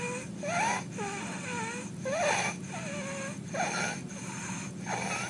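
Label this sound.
baby breathing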